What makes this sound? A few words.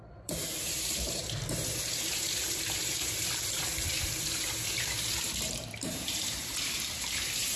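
faucet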